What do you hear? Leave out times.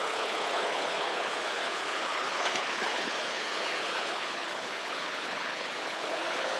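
Road traffic.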